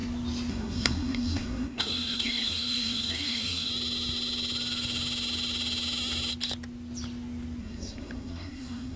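Camcorder zoom motor whining steadily for about five seconds as the lens zooms out, starting and stopping abruptly, over faint small-bird chirps.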